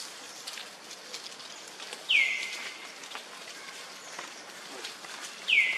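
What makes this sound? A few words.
bird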